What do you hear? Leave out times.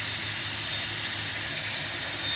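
Twin-turboprop airliner's engines running steadily on the ground.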